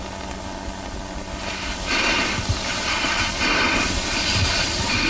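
Cattle breathing heavily during mating: loud, noisy breaths or snorts about every second and a half, starting about one and a half seconds in, over a faint steady hiss.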